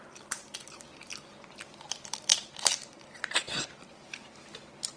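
Someone eating steamed seafood: scattered crunchy bites and wet chewing clicks, with a cluster of louder ones about two and a half to three and a half seconds in.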